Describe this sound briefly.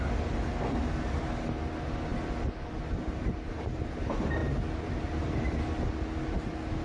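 Shinano Railway 115-series electric train running at speed, heard from inside a motor car with the window open: a steady rumble of wheels on rail with a steady motor hum, and a few sharp clicks as the wheels cross rail joints.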